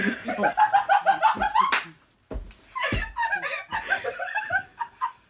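People laughing: a run of quick, pulsing laughs for about two seconds, a brief pause, then more laughter mixed with a little talk.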